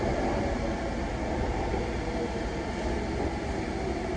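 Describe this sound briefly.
Docklands Light Railway train running on elevated track, heard from inside the front of the car: a steady rumble of wheels and body.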